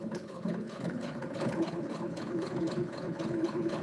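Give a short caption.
Computerised domestic sewing machine stitching fabric: a few clicks.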